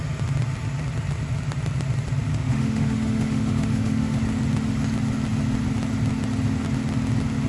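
Lennox gas furnace running with its burners lit: a steady low rumble, joined about three seconds in by a steady hum.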